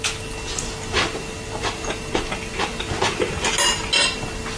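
Metal fork clinking and scraping against a ceramic plate while picking up food: a string of light clicks, with two sharper clinks near the end.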